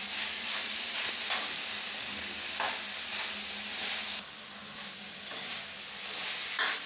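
Wooden spatula stirring and scraping cauliflower and potato curry in a brass kadai over a steady sizzle, with several knocks against the pan, the loudest near the end. The sizzle softens a little about halfway through. The curry is frying dry, its added water cooked off.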